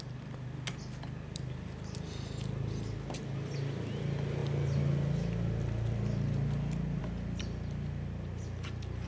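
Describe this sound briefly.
Eating sounds: chewing spicy braised prawns and chicken feet, with many small clicks and lip smacks.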